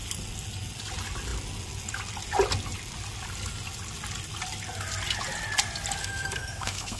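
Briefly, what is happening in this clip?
Tap water running into a stainless steel sink as raw chicken egg bag is rinsed and worked by hand in a metal mesh strainer, with a few light knocks along the way.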